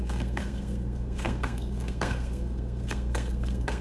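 A tarot card deck being shuffled and handled by hand: a string of soft, irregular card clicks and flicks, over a low steady hum.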